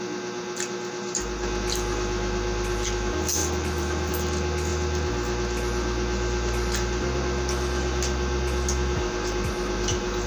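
Close-up eating sounds: chewing with scattered sharp crunches and mouth clicks, the loudest a little under three and a half seconds in, over a steady electrical hum.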